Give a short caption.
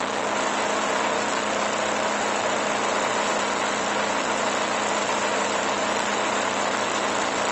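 Motorcycle engine running while riding, under heavy wind and road noise.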